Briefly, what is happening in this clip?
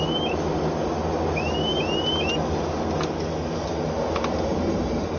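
Airliner engines running, heard from inside the cockpit while taxiing: a steady hum with low droning tones.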